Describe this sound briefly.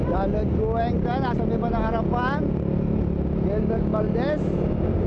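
Motor vehicle engine running at road speed with wind rushing over the microphone, a steady loud rumble.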